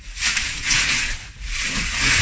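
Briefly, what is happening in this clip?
Plastic shrink wrap being pulled and torn off a cardboard box, crackling and rustling in repeated surges.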